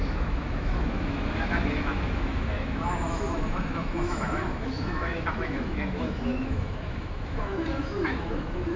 Fuxing N. Rd., Taipei City - To MRT station
Walking in the To MRT station, Traffic Sound, Walking towards the South direction